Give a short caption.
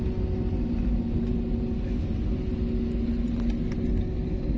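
Jet airliner cabin noise while taxiing: the engines run with a steady hum of two droning tones over a low rumble.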